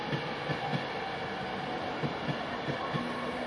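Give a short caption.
A train running through the station, its wheels clacking over rail joints in a quick, regular rhythm.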